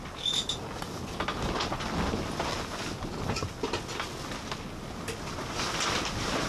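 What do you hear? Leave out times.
Small metal clicks, taps and scrapes as an oil lantern's burner is set onto its fuel font and screwed down by hand.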